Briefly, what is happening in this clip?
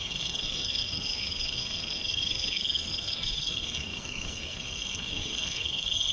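Night insects chirring in a steady high chorus.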